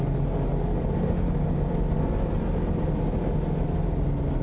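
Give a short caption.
Snowmobile engine running steadily at trail speed, heard from the rider's seat, its pitch rising and falling gently with the throttle.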